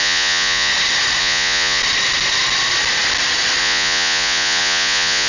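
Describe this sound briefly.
Big-block Chevrolet V8 of a dirt modified race car running hard at race speed, heard from an onboard camera: a loud, steady engine noise whose pitch wavers up and down through the laps.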